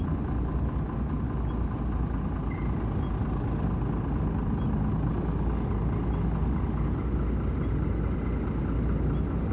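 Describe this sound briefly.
Heavy tanker truck's diesel engine running steadily at low speed as the truck crawls through deep mud and water on a broken road.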